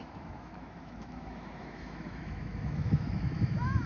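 Wind buffeting the phone's microphone outdoors: an uneven low rumble that swells in the last second or so, with faint voices in the background.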